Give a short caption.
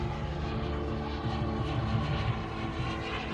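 JetCat P100 turbine of a BVM Bandit RC jet in flight.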